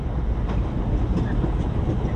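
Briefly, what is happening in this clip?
Electric passenger train approaching down the line, its rail noise growing steadily louder, with scattered sharp clicks of the wheels over the track.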